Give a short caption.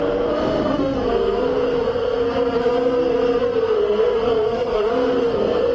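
FPV quadcopter's brushless motors and propellers whining, heard from the onboard camera.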